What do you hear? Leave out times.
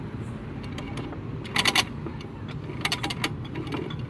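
Metal tools and gearbox parts clinking and rattling in short clusters against a truck gearbox casing, over a steady low rumble.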